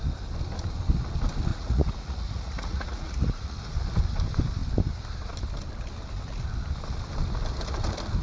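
Mountain bike descending a dirt forest trail: wind buffeting the camera microphone and tyres rumbling over the dirt, with irregular thumps and rattles as the bike hits bumps.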